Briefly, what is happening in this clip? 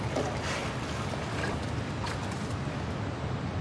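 Pool water splashing and sloshing as a polar bear swims and plays with a float, with brief splashes now and then over a steady low hum.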